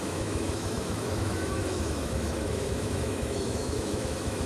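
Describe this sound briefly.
A steady mechanical drone: a continuous rumble with a low hum and a few higher held tones, unchanging throughout.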